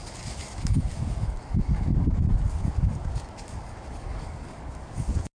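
Footsteps on a forest floor: a run of soft, low thuds, heaviest about one and a half to two and a half seconds in.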